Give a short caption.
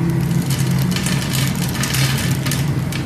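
Utility-knife blade slicing through a grid-scored bar of soap.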